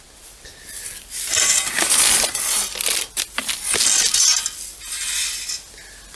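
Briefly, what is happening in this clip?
Wire-mesh transfer cage rattling and clinking as it is handled in the grass.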